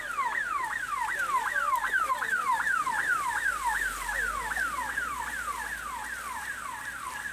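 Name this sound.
ambulance siren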